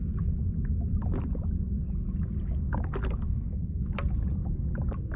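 Small waves slapping and lapping against the hull of a drifting Sea-Doo jet ski over a steady low rumble, with a few short sharp slaps and ticks about one, three, four and five seconds in.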